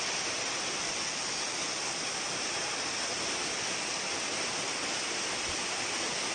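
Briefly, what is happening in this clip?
Typhoon rain and wind: a steady rush of heavy rain with no letup.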